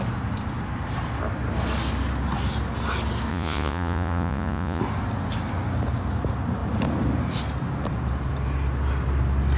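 Steady low hum with scattered light clicks and rustles of handling.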